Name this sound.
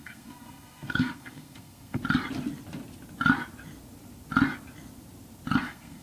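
dog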